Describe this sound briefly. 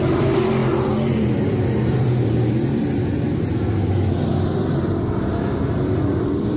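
Dirt-track race cars running laps on a clay oval, several engines heard at once, their pitch rising and falling as they accelerate and back off around the turns.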